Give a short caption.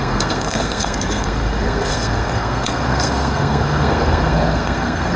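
A cat eating dry kibble from a plastic tub: scattered small crunching clicks.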